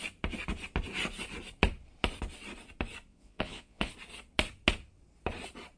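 Chalk writing on a chalkboard: a quick run of scratching strokes broken by sharp taps of the chalk, in an uneven rhythm, starting just after the beginning.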